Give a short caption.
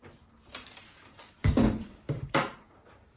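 A spool of stranded wire handled on a tabletop.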